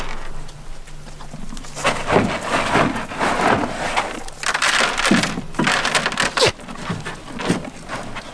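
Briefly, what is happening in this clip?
Horse and goats eating grain feed from a bowl set in a plastic feeder tub: irregular crunching, scraping and knocking of muzzles against the bowl and tub.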